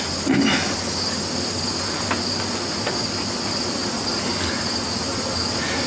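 Steady, high-pitched chirring of insects. About half a second in, a short, louder voice-like sound falls in pitch, and a couple of faint clicks follow.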